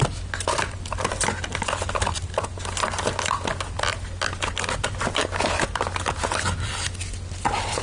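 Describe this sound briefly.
Cardboard phone box and paper leaflets handled by hand.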